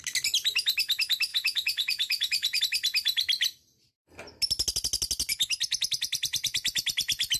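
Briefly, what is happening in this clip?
Lovebird singing its long 'ngekek' chatter.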